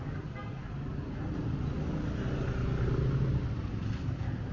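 Street traffic: a motor vehicle's engine running close by over a general city-street din, growing a little louder about three seconds in.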